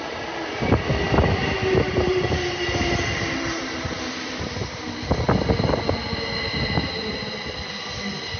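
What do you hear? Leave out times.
Tozai Line electric train running into the station: its motor whine falls steadily in pitch as it slows.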